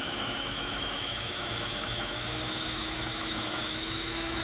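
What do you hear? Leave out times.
Small electric food processor switched on and running, its motor whining steadily while chopping basil, garlic, pine nuts, Parmesan and olive oil into pesto. The pitch rises slowly as it runs.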